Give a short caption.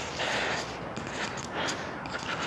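Handling noise from a phone carried while walking: irregular knocks and rustles against clothing.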